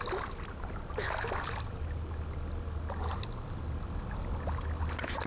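Hooked smallmouth bass splashing at the surface as it is brought in to the rocky shore: several brief splashes, the sharpest and loudest about five seconds in, over a steady low rumble.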